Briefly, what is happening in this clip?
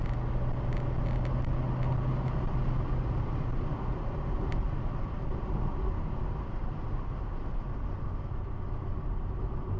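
A car being driven, heard from inside the cabin: a steady low drone of engine and road noise with a low engine tone running under it.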